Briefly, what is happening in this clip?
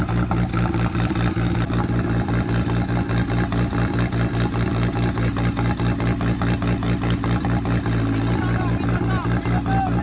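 Off-road buggy's engine idling steadily, a loud low throb with an even, rapid pulse that does not change pitch, with voices faintly behind it.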